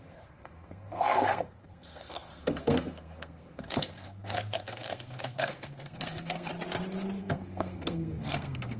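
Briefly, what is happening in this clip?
Trading-card hanger box being opened by hand: clear plastic and cardboard rubbing, crinkling and clicking as the cellophane-wrapped stack of cards is slid out of its sleeve.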